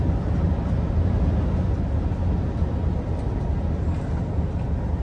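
Inside a lorry cab at cruising speed: the truck's diesel engine gives a steady low drone, mixed with tyre and road noise.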